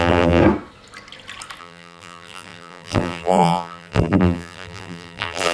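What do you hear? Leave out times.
A cork stopper drawn from a large glass liquor bottle.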